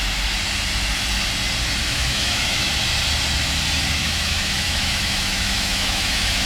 Poznan, Niestachowska - overpass works
Attention, loud noise. At the begging you can hear workers fixing high voltage lines over train tracks, talking and listening to the radio. They are working on a platform and the driver signals with a horn when they move to the next section. The tracks are located on a viaduct that is also under repair. Around 1:30 mark the worker starts sanding the base of the viaduct. Even though I was almost a hundred meters away, the sound of the sanding was deafening and drowning the heavy traffic moving below the viaduct. (roland r-07)
wielkopolskie, Polska, 24 August 2019, 12:54